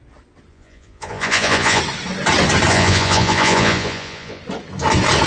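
Heavy steel tie-down chain clanking and rattling as it is pulled and handled. It starts about half a second in and carries on as a dense, uneven run of metal clinks and knocks.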